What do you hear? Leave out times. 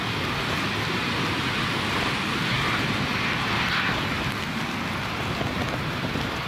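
Jet engines of an aircraft at takeoff power, a steady rushing noise that swells and eases, with gusty wind rumbling on the microphone.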